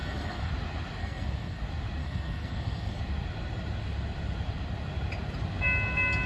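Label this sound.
crossing bell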